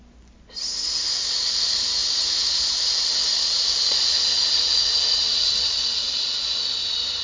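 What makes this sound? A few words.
breathing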